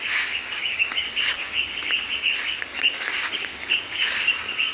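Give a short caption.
Birds chirping in rural tree cover, over a steady high-pitched drone, with scattered short sharp clicks.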